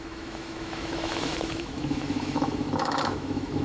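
Electric trolling motor on a bass boat humming steadily; about two seconds in its pitch drops as the motor's speed changes. Near three seconds a short rasping burst is heard over it.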